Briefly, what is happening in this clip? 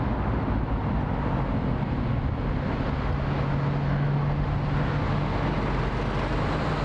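Road traffic through a roundabout.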